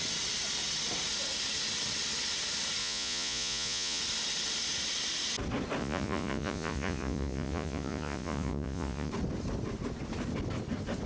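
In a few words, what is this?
steam locomotive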